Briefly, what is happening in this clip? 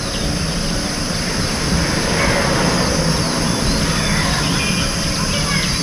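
Steady, high-pitched chorus of cicadas and cricket-like insects, a white-noise-like chirping, over a low rumble.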